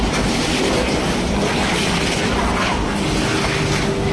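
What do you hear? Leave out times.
Steady rushing background noise with a faint steady hum underneath.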